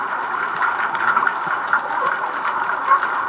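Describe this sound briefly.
Scuba divers' regulator breathing heard underwater.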